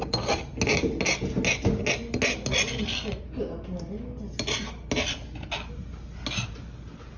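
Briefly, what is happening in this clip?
Metal spoon scraping and clinking against a stone mortar and a ceramic bowl while scooping out a thick chili paste.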